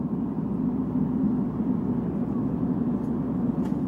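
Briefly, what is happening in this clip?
Airbus A320 cabin noise in flight: a steady low drone of engines and airflow that swells slightly and eases off again, with a few faint clicks.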